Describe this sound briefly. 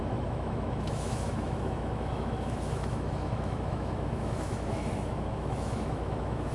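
Semi truck's diesel engine running steadily, heard from inside the cab as a constant low rumble while the truck rolls slowly. A few brief hiss-like noises sound over it.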